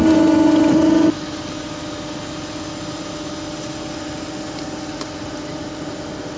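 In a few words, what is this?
machinery engine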